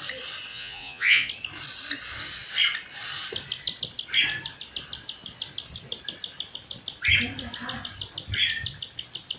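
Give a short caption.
Cockatiel chicks giving food-begging calls while an adult cockatiel feeds them.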